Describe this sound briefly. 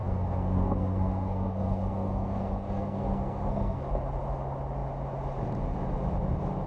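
Semi truck's diesel engine running at highway speed over road noise.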